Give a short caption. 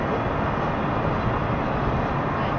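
Steady outdoor city ambience: a continuous, even hum of distant traffic.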